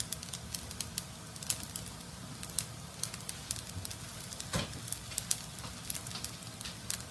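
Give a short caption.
Fried rice with peas and carrots sizzling in a frying pan over a gas burner: a steady low rush from the flame with scattered crackles from the frying rice.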